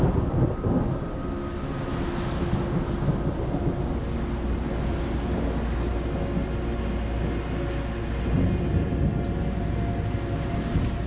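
Thunder from a passing thunderstorm: a long, low, continuous rumble, loudest about half a second to a second in.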